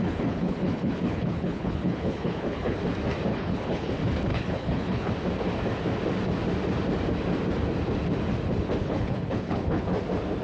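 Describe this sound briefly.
VIA Rail Canadian stainless-steel passenger car riding the rails, heard from its open window.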